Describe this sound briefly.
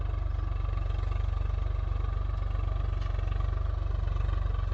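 Swaraj 744 FE tractor's three-cylinder diesel engine running steadily under load as it pulls a nine-tine cultivator through the soil.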